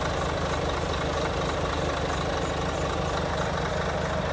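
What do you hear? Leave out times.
Scania diesel engine of a Higer Touring coach idling steadily, heard close up in the open engine bay with its accessory belts and pulleys turning.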